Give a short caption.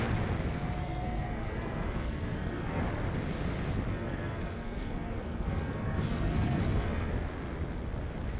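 Onboard sound of a radio-controlled model airplane in flight: heavy wind noise over the microphone, with the motor and propeller whine rising and falling in pitch with throttle and manoeuvres.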